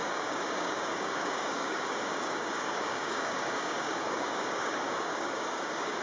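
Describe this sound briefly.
Steady rush of tropical-storm wind over choppy, wind-whipped water, holding an even level throughout.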